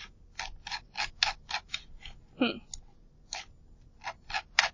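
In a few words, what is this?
computer keyboard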